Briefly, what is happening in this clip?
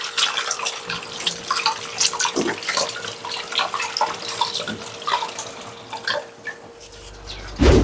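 Knocks and clatter of a plastic laundry basket and a glass-panelled wooden double door being shut and latched.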